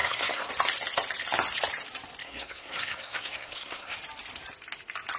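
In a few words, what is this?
frying oil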